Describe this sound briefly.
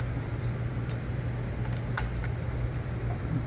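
Compact cordless impact wrench driving bolts in short rattling bursts.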